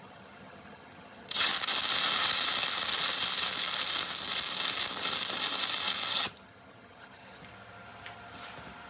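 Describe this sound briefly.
Stick (arc) welding a steel spindle onto a steel plate.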